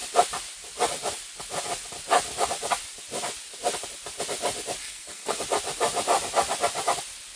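Pen scratching across cardboard in quick runs of short sketching strokes, stopping about seven seconds in.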